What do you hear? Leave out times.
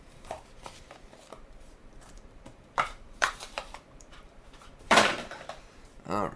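Trading cards and their cardboard box being handled: small clicks and rustles as the cards are slid out of the box, set down on a rubber mat, and picked up and fanned through.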